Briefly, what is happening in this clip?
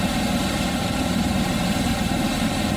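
Airbus EC145 T2 (H145) helicopter running on the ground: its twin Turbomeca turboshaft engines whine steadily and the main rotor turns, a loud, even sound with no change in pitch.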